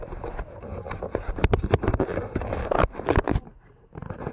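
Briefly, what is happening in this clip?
Close handling noise on the camera.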